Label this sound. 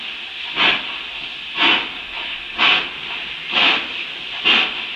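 steam locomotive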